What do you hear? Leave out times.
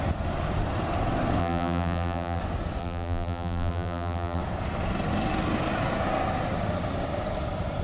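Golf carts running close by with a steady motor hum, mixed with a low rumble of wind on the microphone.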